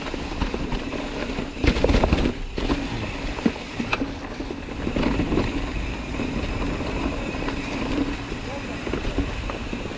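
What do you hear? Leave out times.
Mountain bike rolling down a leaf-covered dirt trail: tyres running through dry leaves, wind on the camera, and the bike knocking and rattling over bumps. A steady buzzing hum runs under it, typical of an Industry Nine rear hub freewheeling while the rider coasts.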